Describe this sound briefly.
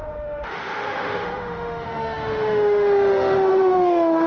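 Ferrari 599XX Evo's 6.0-litre V12 at high revs, its pitch repeatedly climbing and dropping through gear changes and throttle lifts, mixed with tyre squeal.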